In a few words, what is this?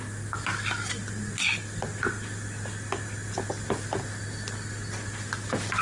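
spoon and bowls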